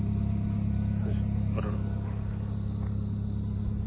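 Crickets trilling steadily in one unbroken high note, over a steady low hum.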